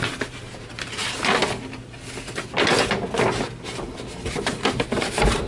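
A sheet of paper being picked up and handled: irregular rustling and crinkling with a few light clicks, loudest about two and a half seconds in.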